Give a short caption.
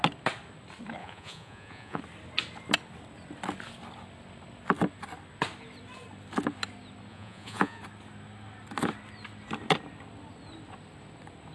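Cleaver chopping string beans on a plastic cutting board: sharp knocks at an uneven pace, sometimes two or three close together.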